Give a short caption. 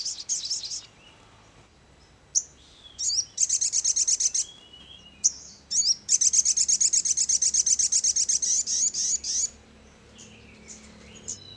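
Male olive-backed sunbird (sogon) singing.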